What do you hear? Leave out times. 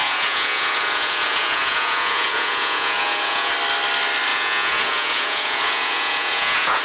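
Wood planing machine running steadily with a constant whine while cutting timber.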